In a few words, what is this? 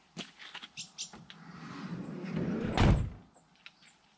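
sliding door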